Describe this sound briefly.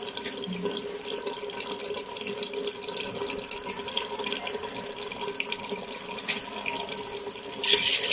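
Watery curry bubbling in a clay cooking pot while a wooden spatula stirs it.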